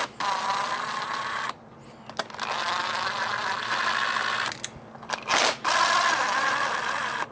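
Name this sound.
cordless drill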